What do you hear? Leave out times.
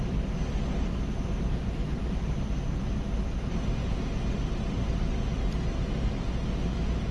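Steady, loud drone of running machinery, low and even throughout, with a few faint steady tones in it.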